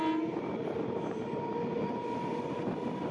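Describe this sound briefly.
Electric suburban EMU local train running at speed, heard from its open doorway: a loud rush of wheels and wind, with a steady whine that slowly rises in pitch.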